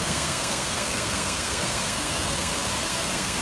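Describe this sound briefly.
Tall waterfall crashing into a rocky plunge pool: a steady, even rush of falling water that does not change.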